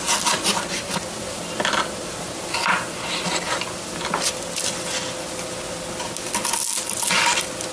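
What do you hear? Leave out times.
Small knife slicing a bitter melon on a miniature wooden cutting board: irregular crisp cuts and taps of the blade on the board.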